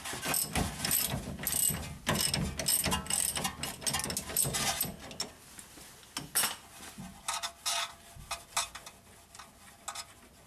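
Hand ratchet wrench clicking in quick runs as it loosens a shock absorber mounting bolt. The clicking thins to a few scattered clicks after about six seconds.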